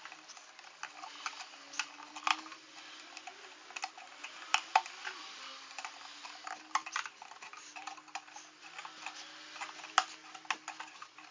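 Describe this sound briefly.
Thin wooden kumiko strips clicking and tapping against each other and on a wooden board as they are laid out and pushed together at their sawn half-lap notches into a grid.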